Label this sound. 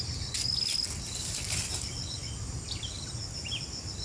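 insect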